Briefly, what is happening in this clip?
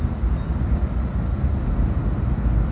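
Steady low rumble of wind buffeting the camera microphone on a moving kayak.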